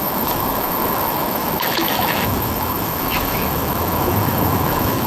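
Steady wash of choppy sea water around an inflatable boat, with two sharp clicks close together about two seconds in.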